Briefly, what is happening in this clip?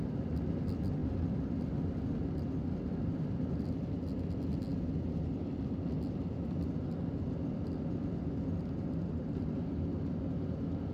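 Steady, loud roar of an Airbus A320 on its takeoff roll, heard inside the cabin: the jet engines at takeoff power together with the rumble of the wheels on the runway.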